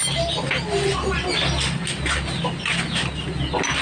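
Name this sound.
knocks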